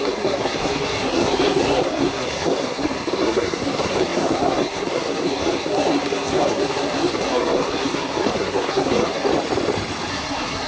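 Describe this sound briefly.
Hidromek HMK310 33-tonne crawler excavator's diesel engine running with its hydraulics working through a truck-loading cycle.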